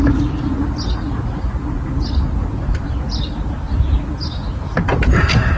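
A bird calling in the background, a short high note repeated about once a second, over a low steady outdoor rumble; a few clicks and rustles near the end.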